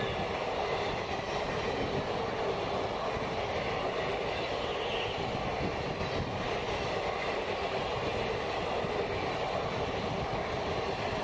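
Indian Railways express train coaches passing close at speed: a loud, steady rush and rumble of wheels on the rails.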